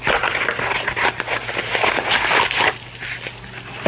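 A white card mailer being torn open and a clear plastic packet pulled from it and crinkled: a quick run of sharp rips and crackles that eases off about three seconds in, with one click near the end.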